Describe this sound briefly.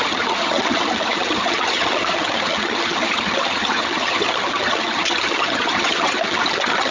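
Small rocky forest stream flowing steadily over stones.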